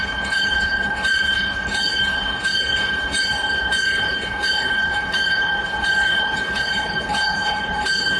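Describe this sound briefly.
Level-crossing warning bell ringing in steady, quick strikes as a CN GP38-2 diesel locomotive approaches.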